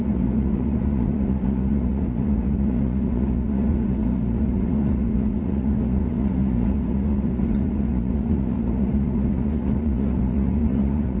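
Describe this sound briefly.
Steady cabin noise of a Boeing 737 MAX in flight, heard from a window seat beside the engine: a low rumble of airflow and CFM LEAP-1B turbofans with a constant low hum.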